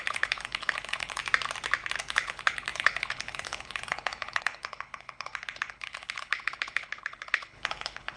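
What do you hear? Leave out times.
Fast, continuous typing on a gasket-mounted Thera75 V2 mechanical keyboard with a polycarbonate plate, Cherry MX Black Clear Top ('Nixie') linear switches and GMK Shoko keycaps.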